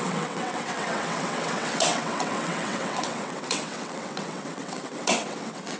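Three sharp clicks about a second and a half apart as hands handle the wires and terminal connections on an exhaust fan motor.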